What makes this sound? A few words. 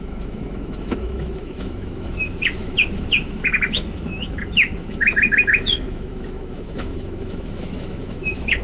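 bird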